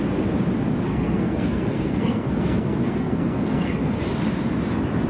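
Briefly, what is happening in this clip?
Container freight train wagons rolling past, a steady heavy rumble and rattle of wheels on rails, with a few faint short high squeaks from the wheels.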